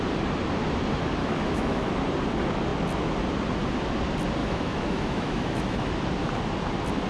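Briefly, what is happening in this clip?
A powerful waterfall: a steady, unbroken rush of heavily falling water.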